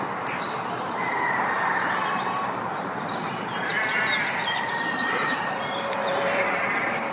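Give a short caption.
A flock of sheep bleating, many separate wavering calls of different pitches over a steady background.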